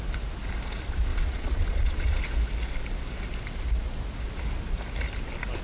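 Low, gusty wind rumble on the microphone, with faint splashing from a hooked fish thrashing at the water's surface beside the boat.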